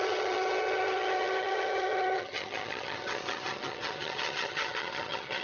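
Whistle of a Baldwin 2-8-0 Consolidation steam locomotive sounding one long chord blast that cuts off about two seconds in. Then the locomotive's exhaust chuffs in a quick, even beat as it pulls a freight train upgrade.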